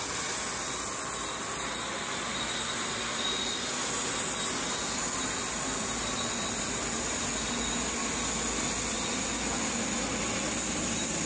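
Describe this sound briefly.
Steady jet-turbine whine on an airport apron: a high whistle over a constant rushing hum, with no break and no change in pitch.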